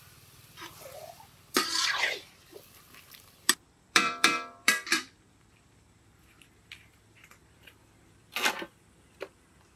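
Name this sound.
spatula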